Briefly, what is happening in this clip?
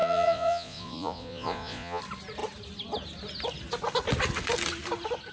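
A flock of domestic chickens clucking as they gather and peck, with many short clucks scattered throughout.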